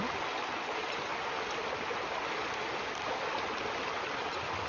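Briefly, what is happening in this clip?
Steady rush of a fast-flowing stream.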